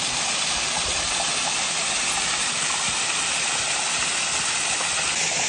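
Small waterfall spilling down a rock face into a shallow pool: a steady, even rush of falling water.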